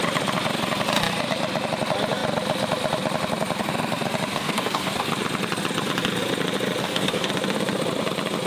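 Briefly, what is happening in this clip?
Mini bike small engines running and revving, cut together from several clips.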